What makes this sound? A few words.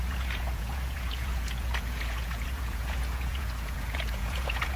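ocean waves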